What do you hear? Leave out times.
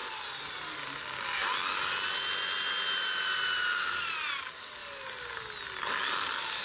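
Corded electric drill boring through wooden knife-handle scales, its whine rising and falling as the bit bites and eases.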